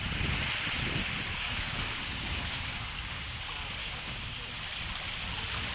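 Small waves washing onto a sandy beach, a steady hiss of surf, with wind buffeting the microphone.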